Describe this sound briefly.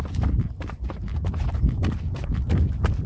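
Quick, irregular footfalls of runners hurrying down steep railway-tie steps, knocking one after another, over a constant low rumble from the running camera.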